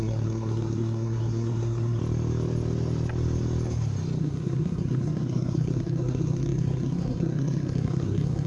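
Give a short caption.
Motorcycle engine of a passenger tricycle (motorcycle with sidecar) running steadily while riding, with the sidecar body rattling.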